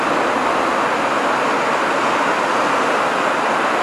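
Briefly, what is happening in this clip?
Steady rush of breaking surf and whitewater, with no separate crashes standing out.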